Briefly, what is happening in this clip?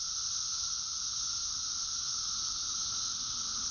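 Dense chorus of 17-year periodical cicadas: a steady, unbroken high-pitched hiss with a droning tone held beneath it.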